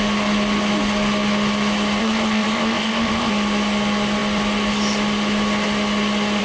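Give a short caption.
Steady electrical hum and fan whir from workshop equipment: one strong low tone with fainter higher tones over an even hiss, unchanging, with a couple of faint ticks.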